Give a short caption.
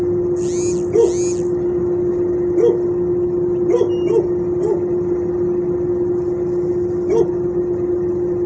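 Dogs barking intermittently over a steady low hum.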